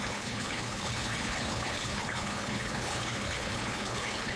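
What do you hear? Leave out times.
Chicken leg quarters frying in a pot of hot oil, a steady sizzling hiss.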